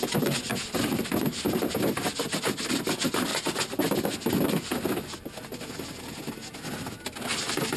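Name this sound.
scrubbing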